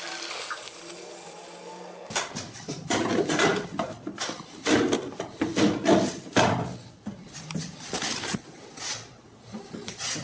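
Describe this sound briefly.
Toilet cistern refilling through its fill valve.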